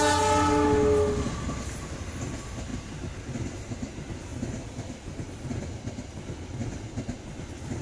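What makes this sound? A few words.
train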